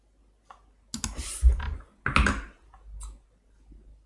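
Clicks of a computer mouse and keyboard at a desk, with a louder clatter of desk and handling noise about one to two and a half seconds in.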